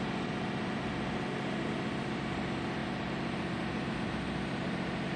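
Steady background noise: an even hiss with a faint hum, unchanging in level.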